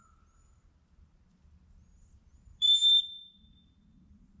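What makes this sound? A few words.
dog whistle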